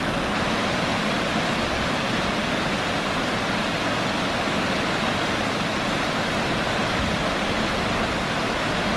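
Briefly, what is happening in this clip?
Shallow river running over rocks in small rapids: a steady, even rush of water.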